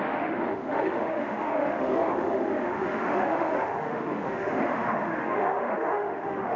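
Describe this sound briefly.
Jet engine noise from a Blue Angels F/A-18 Hornet flying overhead, a loud steady rushing sound that holds without a break.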